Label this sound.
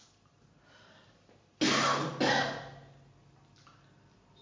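throat clearing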